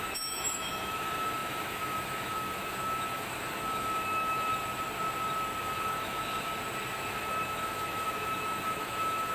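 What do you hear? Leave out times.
Three-layer cast stretch film machine running.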